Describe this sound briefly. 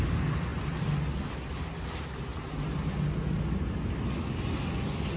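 Ferry's engine running with a steady low rumble, with water wash and wind on the microphone.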